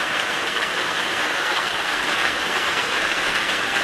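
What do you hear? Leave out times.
Steady rain falling, an even constant hiss with no change in strength.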